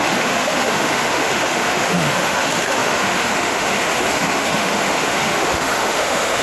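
Small creek's water running and trickling over rocks, a steady babble.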